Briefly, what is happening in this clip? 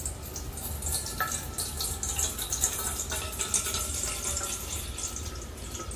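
A thin stream of water poured from a plastic measuring jug, trickling and splashing into a metal bowl.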